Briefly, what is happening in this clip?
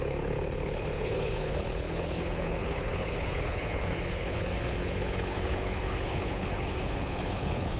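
Single-cylinder scooter engine running steadily while under way.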